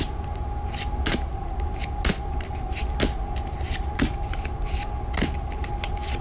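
Pokémon trading cards being flipped through one at a time by hand, each card slid from the front of the stack to the back with a sharp snap, about once a second. A steady faint hum runs underneath.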